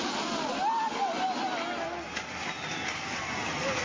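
People shouting, their voices rising and falling in pitch through the first two seconds, over a steady rushing noise. A couple of sharp knocks come later.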